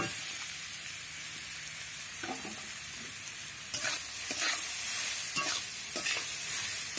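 Grated carrot sizzling steadily in hot ghee in a metal kadai, while a metal spatula stirs it, scraping and knocking against the pan several times.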